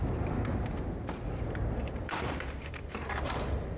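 Clicks and knocks of a laptop being taken apart by hand, with its case, mainboard and screws being worked at, over a steady low rumble. The sharpest knocks come a little past halfway.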